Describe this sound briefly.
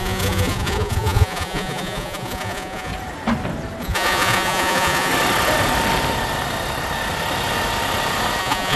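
Riding inside a CNG auto-rickshaw.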